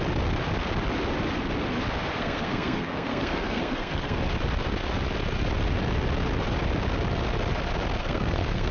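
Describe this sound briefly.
125cc two-stroke kart engine running hard on track, very loud and heavily overdriven on the onboard microphone.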